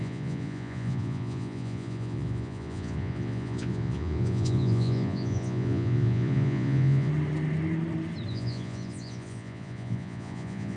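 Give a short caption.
Birds calling: short gliding calls repeating throughout, with small clusters of high chirps now and then.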